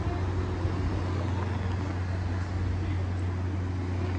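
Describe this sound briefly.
A steady low hum that holds one pitch, over faint background room noise.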